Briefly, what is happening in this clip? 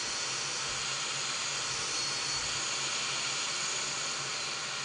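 Steady cockpit noise of a MiG-29 fighter in flight: a constant rush of air over the canopy together with the jet engines' hum.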